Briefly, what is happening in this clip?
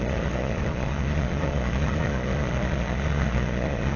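North American T-28 Trojan's nine-cylinder radial engine and propeller running steadily at low taxi power, close by.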